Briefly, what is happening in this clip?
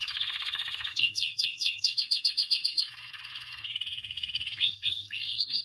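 Domestic canary singing loudly: fast rolled trills and rapid chirping phrases repeated over and over.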